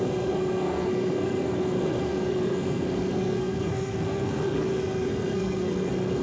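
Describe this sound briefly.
Quadcopter's electric motors and propellers running with a steady whine, heard up close from a phone mounted under the drone, the quad working hard under the heavy phone payload.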